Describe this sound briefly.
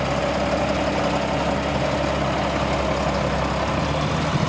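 Welsh Highland Railway narrow-gauge train running past.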